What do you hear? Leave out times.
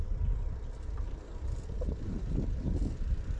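Wind rumbling on the microphone of a camera riding on a moving bicycle, with tyres running on asphalt.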